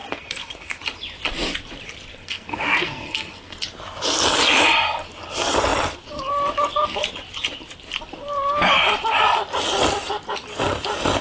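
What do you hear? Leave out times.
Noodles and soup being slurped in big mouthfuls, with chewing between.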